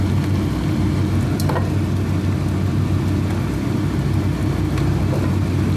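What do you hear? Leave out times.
Steady low electric hum over a pan of chicken stew simmering on a gas stove, with a few light clicks from a wooden spatula against the pan.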